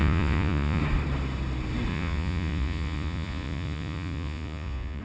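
Kawasaki Jet Ski personal watercraft engine running under way, with wind and rushing water from the spray. The sound grows steadily quieter.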